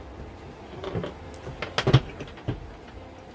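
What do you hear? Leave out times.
Handling noise from beads on twine and a tree-shaped craft cutout.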